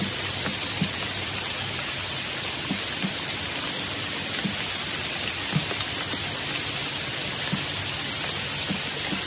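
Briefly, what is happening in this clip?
Steady rain falling, an even hiss with scattered small drop ticks.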